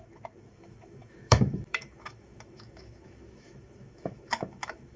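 Scattered metal clicks and taps as a screwdriver and a steel slide plate are handled on the bed of an industrial sewing machine, with one louder knock about one and a half seconds in and a cluster of clicks near the end.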